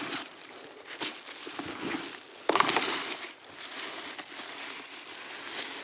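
Dry leaves and forest litter rustling and crunching as someone moves about on them, with one sharp click or knock about two and a half seconds in, the loudest sound, followed by a short burst of rustling. A faint steady insect trill sounds underneath.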